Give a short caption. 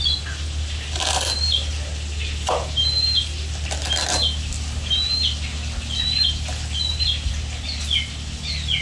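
Kitchen knife chopping onions on a wooden cutting board: irregular knocks of the blade hitting the board. Small birds chirp over and over in the background, and a steady low hum runs underneath.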